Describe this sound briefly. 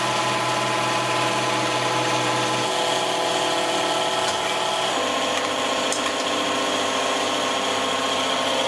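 CNC metal spinning machine running, its roller tool rubbing hard against a spinning sheet-metal cone as it forms it, with a steady rasp and a machine whine.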